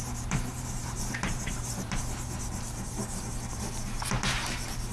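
Chalk writing on a blackboard: faint, scattered taps and scratches of chalk strokes, with a few sharper taps.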